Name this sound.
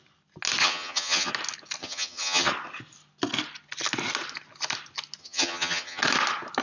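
snack pouch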